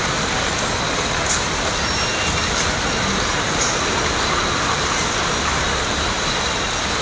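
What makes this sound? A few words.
rain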